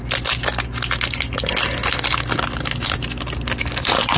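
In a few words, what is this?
card pack wrapper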